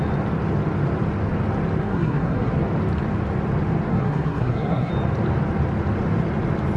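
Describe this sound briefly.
Steady loud drone of a commercial kitchen's gas range and extraction.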